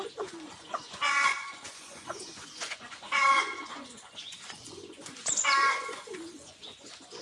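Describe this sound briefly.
Chickens calling and clucking.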